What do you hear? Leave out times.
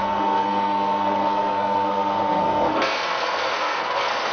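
Electric wire stripping machine running with a steady motor hum.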